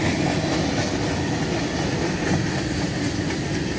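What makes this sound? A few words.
freight train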